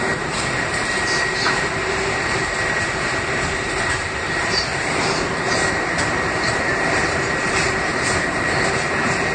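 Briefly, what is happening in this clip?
Kawasaki R188 subway car running on elevated track, heard from inside: steady wheel and running noise with a thin, steady high whine and a lower hum.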